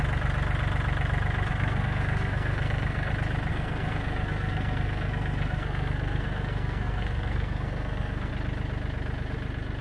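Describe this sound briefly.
Yanmar F235 compact tractor's diesel engine running steadily as it pulls the trailer away, slowly growing fainter as it drives off.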